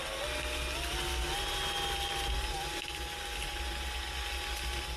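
Cordless drill with a long bit boring into EPP foam. Its motor whine climbs in pitch as it speeds up, runs steady, then stops abruptly near the end.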